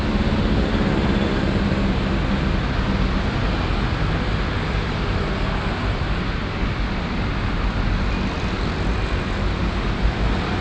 昌隆公園, Civic Boulevard - In the entrance to the park
In the entrance to the park, Traffic Sound, Facing the road
Taipei City, Taiwan, 27 June